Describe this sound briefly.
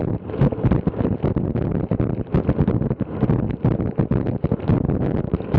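Wind buffeting the microphone of a bike-mounted action camera riding at about 15–18 mph, with a steady rumble and frequent irregular pops and knocks.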